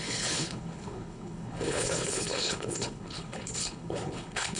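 Someone eating sliced raw onion: crunchy bites and chewing, with a few short sharp clicks in the second half.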